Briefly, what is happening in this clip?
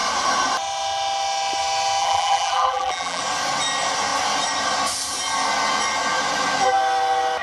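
Diesel locomotive air horns blowing, heard through a television's speaker: a rushing train noise first.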